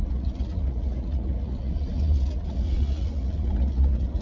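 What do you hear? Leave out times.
Steady low rumble of engine and road noise heard inside a car's cabin.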